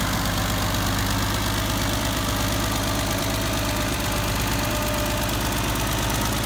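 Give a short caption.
2005 Cummins ISX inline-six diesel engine idling steadily on a stand, out of the truck: a used engine that is a good runner.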